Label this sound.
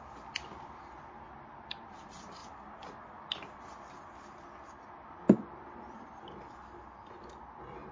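clicks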